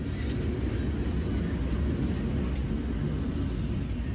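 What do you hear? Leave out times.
BNSF grain train of covered hopper cars rolling past close by: a steady low rumble of steel wheels on rail, with brief high wheel squeals and clicks.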